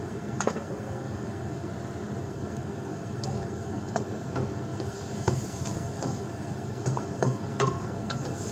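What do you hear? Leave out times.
Yardlong beans sizzling in a wok while a spatula stirs and tosses them, with repeated scrapes and clicks against the pan.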